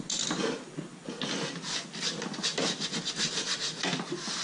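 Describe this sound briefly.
Repeated scratchy rubbing and scraping strokes as caked dirt, dust and leaf debris are scrubbed out from around a car's radiator.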